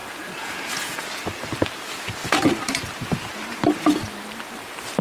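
Firewood being split into thin slats with a short-handled chopping blade. Sharp wooden chops come at uneven intervals, the loudest about halfway through, with lighter taps and knocks between.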